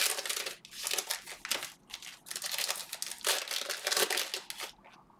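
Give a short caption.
Cellophane wrappers of trading-card cello packs crinkling in irregular bursts as the packs are handled.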